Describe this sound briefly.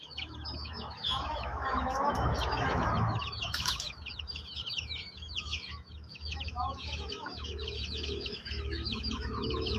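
Chickens clucking, over a constant dense high-pitched chirping.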